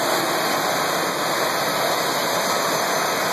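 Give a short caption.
Airbus A320 jet engines running at idle as the airliner taxis in: a steady loud rushing noise with a faint high whine.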